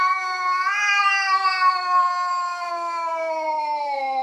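Domestic cat holding one long drawn-out meow that falls slowly in pitch and breaks off near the end.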